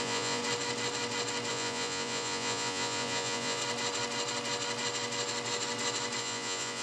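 South Bend 10K light ten lathe running with its power cross feed engaged through the apron clutch: a steady whir of motor and gearing with a regular beat about two or three times a second.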